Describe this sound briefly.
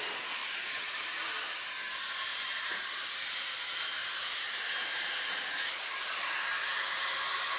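Corded electric drill running steadily at high speed on a pickup's bed rail.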